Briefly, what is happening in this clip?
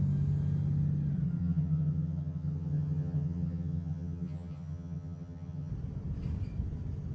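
Engine of a VDL SB200 single-deck bus with a blown exhaust, heard from inside the cabin as the bus pulls away and accelerates. Its note climbs and drops back at each gear change of the Voith automatic gearbox, several times over. A faint high whine rises and falls alongside it.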